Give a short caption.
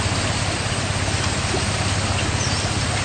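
Outdoor ambience.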